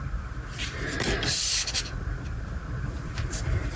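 An oracle card set down on a tabletop with a sharp tap about a second in, then slid briefly across the surface with a short rub.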